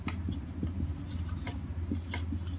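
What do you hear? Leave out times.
Marker pen writing on a whiteboard: a run of short, scratchy strokes, over a low steady hum.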